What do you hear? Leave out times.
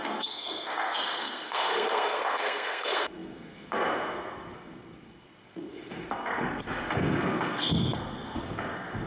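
Table tennis rallies: the celluloid ball clicking sharply off bats and the table in quick succession, with brief pinging rings, in a reverberant hall.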